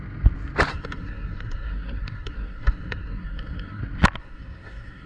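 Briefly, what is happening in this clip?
Handling noise from a small onboard camera being gripped and removed by hand.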